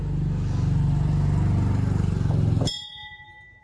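A vehicle engine running steadily, which stops abruptly about three seconds in, leaving only a faint steady hum.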